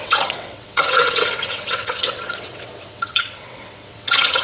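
Milk being poured slowly into a Thermomix mixing bowl: faint trickling and splashing that comes and goes.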